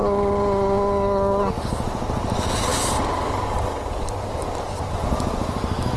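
Hero Xtreme 125R single-cylinder motorcycle running on the move, with wind rush on the microphone. A vehicle horn sounds a steady tone for nearly two seconds at the start, then cuts off.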